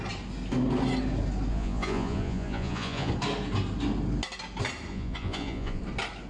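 Porcelain dinner plates clinking and knocking against each other and against the plastic dish rack as they are lifted out by hand, many sharp clacks in quick succession over a steady low hum.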